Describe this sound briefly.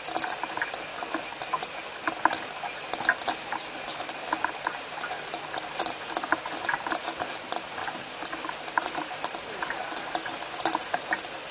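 Rain pattering and dripping close to the microphone: a dense, steady spatter of irregular small drop clicks.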